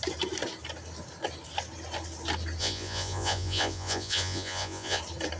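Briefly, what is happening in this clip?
Hand socket ratchet clicking in short, irregular runs, with small metal knocks, as the nuts holding down the vacuum box are undone.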